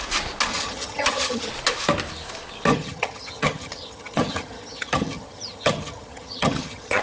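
Wooden pestle pounding roasted peanuts in a wooden mortar (pilão), grinding them for paçoca: a steady series of sharp thuds, about four every three seconds.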